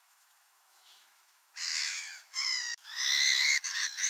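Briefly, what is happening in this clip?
Black-headed gulls calling.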